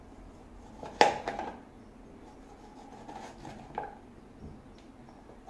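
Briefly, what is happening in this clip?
Kitchen knife slicing tomatoes on a plastic chopping board.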